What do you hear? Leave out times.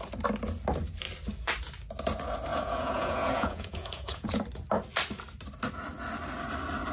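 Civivi Badlands Vagabond folding knife slicing through double-layered cardboard that has a sticker on the back: repeated scratchy cutting strokes with sharp clicks and crackles as the cardboard gives.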